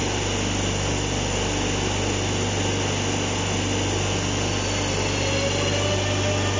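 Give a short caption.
Madrid Metro 7000-series electric train standing at the platform with a steady low equipment hum.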